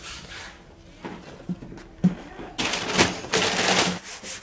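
Hands rubbing and smoothing paper and book cloth by hand: a dry, scratchy swishing in quick strokes, with a couple of soft knocks, and a louder stretch of brisk rubbing starting about three seconds in.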